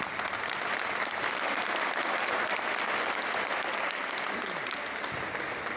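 Audience applauding, many hands clapping at once, thinning out after about five seconds; the sound cuts off abruptly near the end.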